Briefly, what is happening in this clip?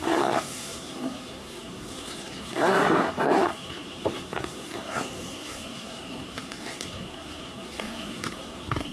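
Clear plastic bag crinkling and rustling as a kitten lying inside it moves against the plastic: scattered small crackles.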